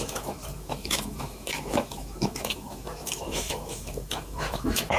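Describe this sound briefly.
Close-up mouth sounds of people eating maize dhido and chicken curry by hand: wet chewing and lip smacks in irregular short clicks.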